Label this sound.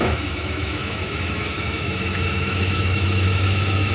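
water tap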